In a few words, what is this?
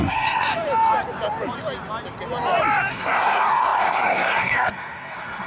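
shouting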